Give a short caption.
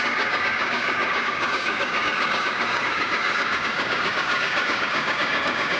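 Steam locomotive working hard as it hauls a train of passenger coaches past, its exhaust and the wheels on the rails heard together.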